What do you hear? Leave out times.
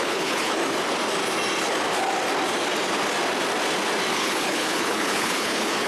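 R188 subway cars entering an underground station: a steady rumble and clatter of wheels on the rails, with a thin, high wheel squeal that comes and goes.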